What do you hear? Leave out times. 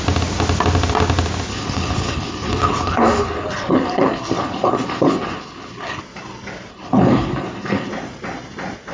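Scattered clicks and knocks as a metal baking tray of seasoned cassava pieces is handled on a kitchen counter.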